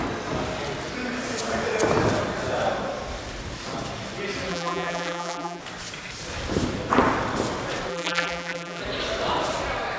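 Indistinct shouting from coaches and spectators echoing in a large hall, with a few sharp thuds from strikes landing, the loudest about two seconds in and around seven to eight seconds in.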